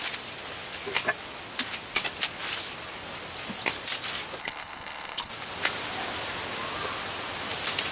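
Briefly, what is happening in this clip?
Scattered sharp clicks and snaps of a knife cutting and splitting bamboo strips.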